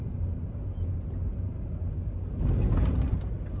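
Steady road and engine rumble of a moving vehicle, heard from inside, swelling louder for about a second near three seconds in.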